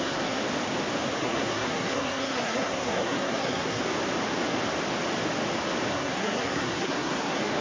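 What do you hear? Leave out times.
Steady rush of a fast white-water glacial river tumbling over rocks in a gorge below, heard from high above.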